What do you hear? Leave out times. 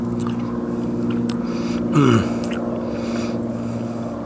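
Someone eating.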